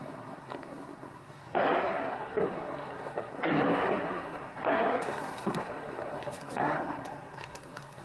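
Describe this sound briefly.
Shelling.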